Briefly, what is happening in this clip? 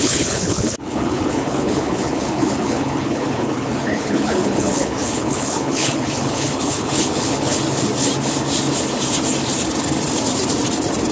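Hands rubbing the polished surface of a carved wooden door with folded pads, a steady scratchy rubbing made up of quick back-and-forth strokes.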